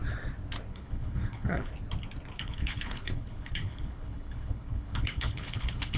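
Typing on a computer keyboard: scattered keystrokes, with a quick run about two seconds in and another from about five seconds in.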